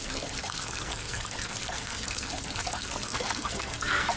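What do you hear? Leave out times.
A small woodland creek flowing over rocks: an even, steady water sound throughout.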